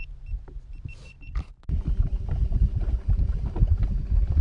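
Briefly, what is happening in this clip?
A GoPro camera gives a few short, high beeps in answer to the voice command to stop recording.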